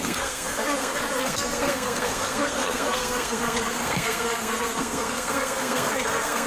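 Flies buzzing around a water buffalo carcass: a steady, wavering drone of many wings, with a few faint knocks.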